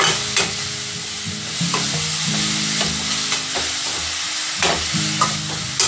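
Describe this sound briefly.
Grated carrot sizzling in ghee in a stainless steel pan, stirred with a slotted metal spatula that scrapes and gives several sharp clicks against the pan. The carrot is being sautéed in the ghee until its raw smell cooks off.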